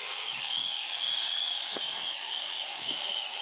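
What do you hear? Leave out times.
A hand power tool polishing wheels, its motor whining at a steady high pitch, with brief dips in pitch now and then as it is loaded.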